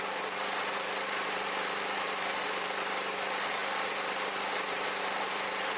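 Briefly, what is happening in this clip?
Small petrol engine running steadily at a set speed in standard trim, on fuel alone without HHO, while driving a generator load of about 350 watts. The note holds even, with no change in speed.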